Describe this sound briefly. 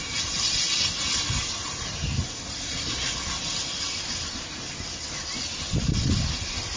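Steam hissing from a Hunslet saddle tank steam locomotive, NCB No. 49, with a few low thumps.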